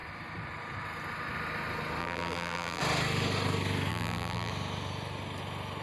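A motor vehicle's engine running nearby, growing louder to a peak about three seconds in and then holding steady.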